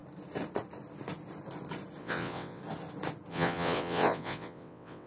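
Packing tape and a plastic shipping-label pouch being peeled and torn off a cardboard parcel by hand: scratchy rubbing and rustling, with two louder rips about two and three and a half seconds in.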